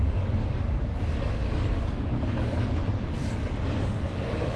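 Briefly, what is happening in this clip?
Double-stack intermodal freight train passing close by: a steady, loud rumble of steel wheels on rail with a regular clickety-clack of wheels over rail joints.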